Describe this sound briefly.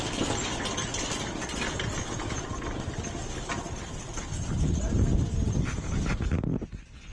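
Wind buffeting the microphone, over the rumbling of a row of metal prayer wheels turning on their spindles as a hand spins them one after another.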